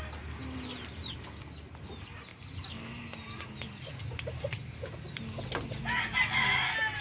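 Chickens clucking in a coop, with many quick high chirps through the first three seconds. Near the end, a rooster gives one long crow of about two seconds.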